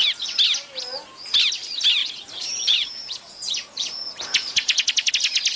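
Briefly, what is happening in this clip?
Bar-winged prinias (ciblek) calling noisily.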